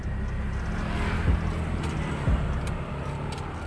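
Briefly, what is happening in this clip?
Yamaha Aerox 155's single-cylinder engine idling steadily through an aftermarket F2Racing Hexagon long stainless-steel exhaust, with a few light clicks over the top.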